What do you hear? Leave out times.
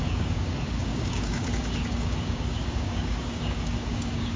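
Outdoor ambience: a steady low rumble with a faint hum under it, and faint bird chirps.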